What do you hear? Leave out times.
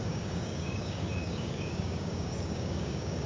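Summer woodland dawn ambience.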